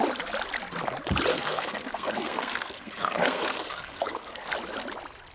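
Kayak paddle strokes dipping and splashing irregularly in a shallow, moving river, with a low thump about a second in.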